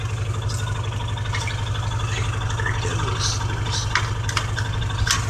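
Small engine of a ride-on vehicle running steadily at low speed, an even low hum, with two sharp clicks near the end, the second louder.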